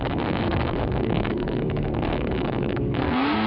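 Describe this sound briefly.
Racing ATV engine revving as it speeds along a dirt trail, its pitch rising and falling with the throttle, under a constant rush of wind and trail noise on the onboard camera.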